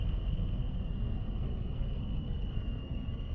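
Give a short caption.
British Rail Class 40 diesel locomotive running light engine.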